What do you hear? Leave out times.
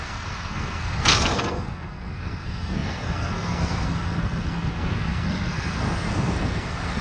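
Heavy diesel tow truck engine running steadily with a constant low hum, with wind buffeting the microphone.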